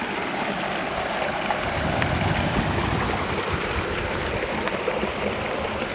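Steady rushing outdoor noise with a few faint clicks and knocks scattered through it.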